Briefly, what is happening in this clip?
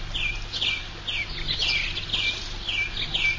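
Eurasian coot chicks peeping on the nest: rapid, high, thin cheeps in clusters, with short lulls between them.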